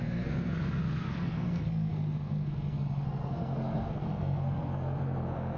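Formula race car engine running at steady revs as the single-seater drives along the snowy track.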